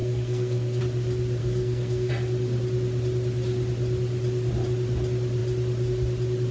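Room tone carrying a steady low hum with a fainter, higher steady tone above it.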